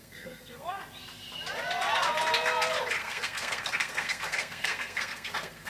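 A small audience clapping and calling out briefly, with a few whoops, in a quiet gap between songs at a live rock show. The clapping swells about one and a half seconds in and dies away near the end.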